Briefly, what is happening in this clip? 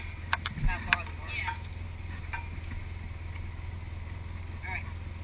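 Side-by-side UTV engine running at a low, steady speed.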